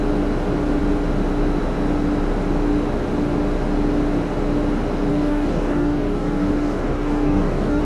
Sound in a stairwell (level, Memorial Hermann Hospital, Houston, Texas - Sound in a stairwell (level 2)
Heavy layered drone in the stairwell of this parking garage. Was going to see my dad for the first time after his surgery, and noted how the dense/intense sound harmonized with my anxiety.
Tascam DR100 MK-2 internal cardioids